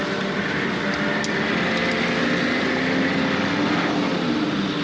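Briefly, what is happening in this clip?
Off-road 4x4 driving with its engine running.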